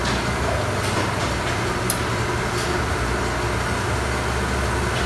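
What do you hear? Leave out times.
Amada Pega 357 CNC turret punch press powered up and running with a steady low mechanical hum.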